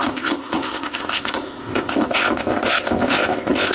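Ratchet socket wrench clicking in short irregular runs as it undoes the screws holding a lawnmower's recoil starter housing.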